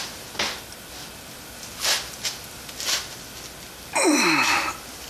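A man's short, sharp breaths of effort and one louder strained groan about four seconds in that falls in pitch, as he strains with locking pliers to bend a hardened knife blade clamped in a vise.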